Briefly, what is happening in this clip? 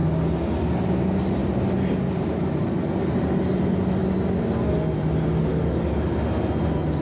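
Detroit Diesel Series 50 diesel engine and Allison automatic transmission of a 2002 New Flyer D40LF transit bus, heard from inside the passenger cabin while under way. The engine note holds steady for a long stretch.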